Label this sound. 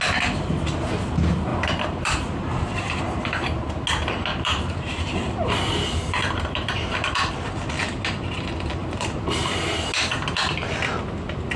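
machine parts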